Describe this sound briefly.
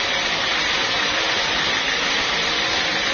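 A sawmill running with a steady, unbroken machine noise that holds one level throughout.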